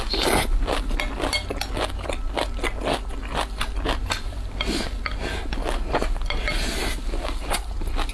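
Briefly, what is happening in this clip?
Close-miked eating sounds: a person chewing and biting food, with many small wet clicks and crackles and a few louder mouth sounds along the way.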